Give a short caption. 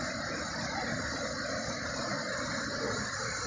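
Shallow rocky stream rushing over stones and small cascades: a steady, even rush of water.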